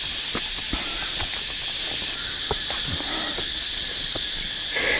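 Cicada chorus making a loud, high, steady hiss that swells about halfway through and drops back near the end. Footsteps at a walking pace are heard faintly beneath it.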